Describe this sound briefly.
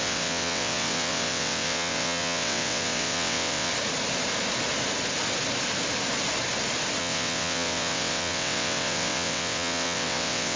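Mountain-stream waterfall: white water pouring down a steep rocky cascade in a loud, steady, unbroken rush.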